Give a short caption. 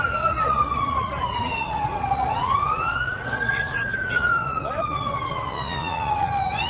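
Emergency vehicle sirens.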